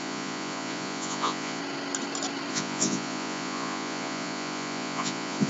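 Scattered computer keyboard keystrokes, a few soft clicks every second or so, over a faint steady hum. A quick run of heavier, deeper key thumps comes near the end.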